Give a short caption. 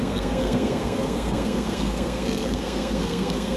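Wind rushing over a handlebar-mounted camera's microphone on a bicycle moving at race speed, with tyre and road noise. It is a steady, loud, low rush that holds even throughout.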